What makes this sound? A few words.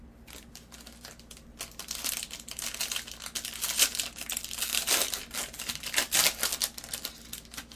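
card pack wrapper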